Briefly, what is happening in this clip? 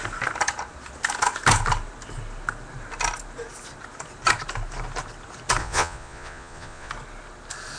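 Battery-powered flywheel motors of a clip-modded Nerf Barricade blaster running, with scattered sharp clicks and knocks as darts are shot and the blaster is handled.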